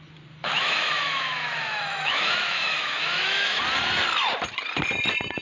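Electric drill boring into steel angle iron with a twist bit. The bit cutting the metal gives a loud high squeal that wavers up and down in pitch, starting under a second in, and gives way near the end to a spell of irregular rattling clicks.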